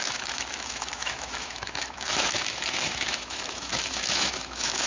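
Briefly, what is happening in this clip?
A thin clear plastic bag crinkling and rustling as a cordless reciprocating saw is worked out of it.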